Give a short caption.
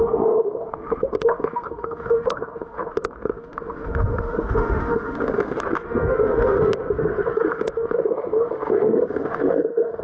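Muffled underwater sound picked up by a submerged camera: water sloshing and gurgling, with a steady hum and scattered sharp clicks.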